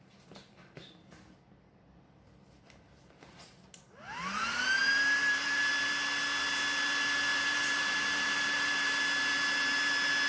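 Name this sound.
air pump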